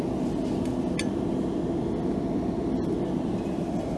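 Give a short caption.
Steady machinery hum and rumble of a workshop.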